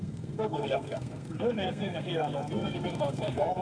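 A man's voice speaking through a handheld microphone and horn loudspeakers, sounding thin and cut off at the top, starting after a short pause. A steady low hum runs underneath.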